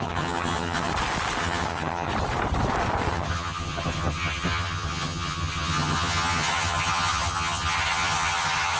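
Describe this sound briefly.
Skis sliding and scraping over snow during a descent, with wind rushing over the phone's microphone.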